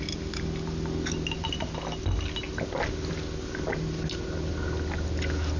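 A person sipping a cocktail and tasting it, with faint small mouth and lip sounds and one dull thump about two seconds in, over a low steady hum.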